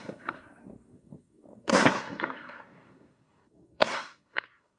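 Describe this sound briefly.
Raccoon Fireworks 6-inch Tiger Force shells firing.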